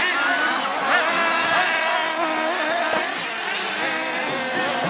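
Several nitro RC buggies and truggies racing, their small engines whining at high revs and overlapping, the pitch rising and falling again and again as they accelerate and back off through the turns.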